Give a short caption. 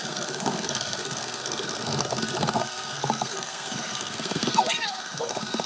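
Handheld electric mixer running steadily with a constant motor whine, its beaters churning cupcake batter in a bowl with uneven rattling.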